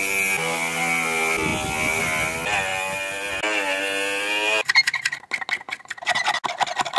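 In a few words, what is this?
power tool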